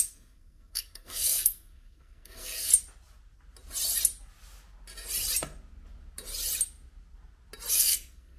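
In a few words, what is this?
honing steel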